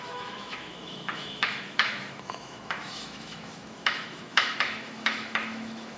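Writing on a board: irregular sharp taps and short scratching strokes, about one or two a second.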